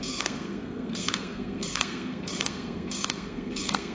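Cold welding machine arc firing in short repeated spots from its tungsten electrode on 2.0 mm steel plate while laying a butt weld down the seam. Each spot is a brief crackling burst, about one every two-thirds of a second, six in all.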